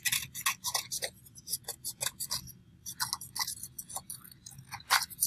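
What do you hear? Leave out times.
Scissors cutting construction paper in quick repeated snips.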